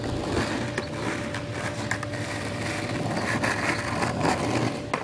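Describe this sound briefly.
Skateboard wheels rolling over asphalt and concrete pavement, with several sharp clacks of the board hitting the ground. The rolling gets louder as the board comes close.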